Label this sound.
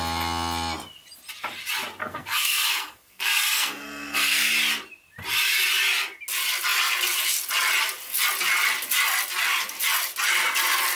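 cow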